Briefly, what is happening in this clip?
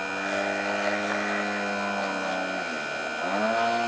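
Radio-controlled Extreme Flight Extra aerobatic model plane's motor and propeller running at a steady pitch.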